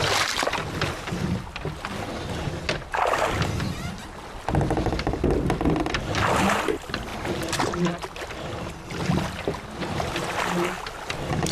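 Rowing: wooden oars splashing and pulling through water in repeated strokes every two to three seconds, with wood creaking.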